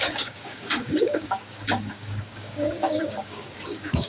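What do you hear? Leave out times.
Domestic pigeons cooing.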